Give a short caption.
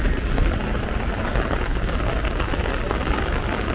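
Steady rain hiss with wind buffeting the microphone, which makes a low, uneven rumble.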